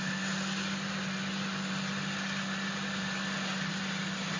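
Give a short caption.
Tractor engine running steadily under load as it pulls a laser land-leveling scraper through dry soil: a constant low drone with a faint high steady whine above it.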